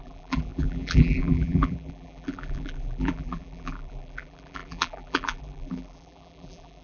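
Plastic back cover of a VAX 2000 vacuum cleaner's handle being pressed and fitted into place by hand: scattered light plastic clicks and rubbing, dying away about six seconds in.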